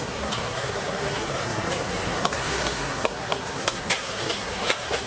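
Metal spatula clanking and scraping against a steel wok while noodles are stir-fried, in sharp irregular knocks about twice a second over a steady frying sizzle.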